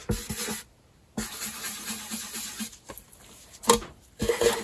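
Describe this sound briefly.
A cloth pad wet with alcohol dye rubbing and dabbing on the wooden top of an acoustic guitar.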